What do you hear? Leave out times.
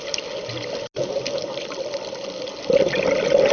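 Scuba diver breathing through a regulator underwater, heard from close by.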